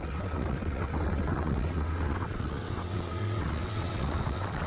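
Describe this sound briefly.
Mercury outboard motor running steadily at speed, pushing an inflatable boat through choppy water, with water rushing past the hull and wind buffeting the microphone.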